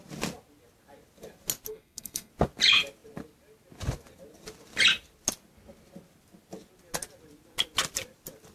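A budgie bathing in a metal water bowl: short bursts of splashing and wing fluttering in the water, with scattered sharp clicks. The loudest splash comes about two and a half seconds in, another about four and a half seconds in, and a run of clicks near the end.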